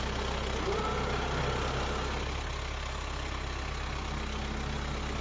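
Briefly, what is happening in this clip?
Kubota M6060 tractor's diesel engine running steadily while its front loader works a round hay bale.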